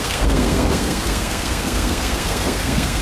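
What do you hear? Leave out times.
Steady rain with thunder rumbling.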